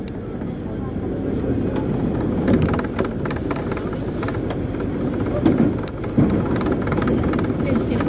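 Paris Métro line 2 train running through a tunnel: a steady rumble of wheels on rail with sharp clicks and a couple of heavier knocks from rail joints and track, about five and a half seconds in.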